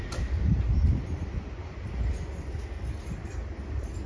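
Low rumbling handling noise from a hand-held phone camera being carried along, with a single faint click early on.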